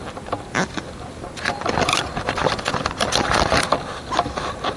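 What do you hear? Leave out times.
Fly line being stripped in by hand along a fly rod.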